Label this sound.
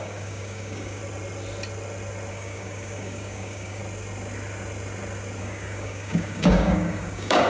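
bowling machine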